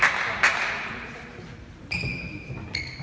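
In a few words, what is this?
clapping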